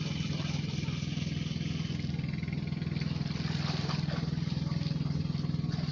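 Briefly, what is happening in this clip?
A steady low mechanical drone, like an engine running at constant speed, with no change in pitch.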